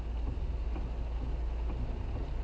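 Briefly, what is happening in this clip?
Car driving on a wet road in rain, heard from inside the cabin: a steady low rumble of engine and tyres on wet tarmac with rain on the car.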